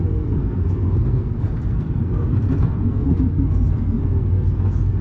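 Supercharged V8 engine of a pulling tractor idling steadily, a loud low rumble heard from inside the cab.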